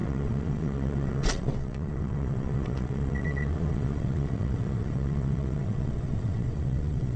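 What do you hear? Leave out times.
Cabin noise of a Toyota 86 with automatic transmission while driving: its flat-four engine and the tyres on the road making a steady low rumble.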